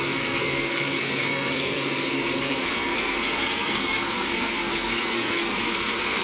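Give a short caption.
Concrete boom pump truck running: a steady, loud engine noise with a high whine.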